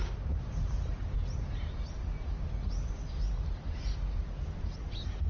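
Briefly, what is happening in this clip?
Chopped onions and peppers sizzling as they fry in a cast-iron cauldron.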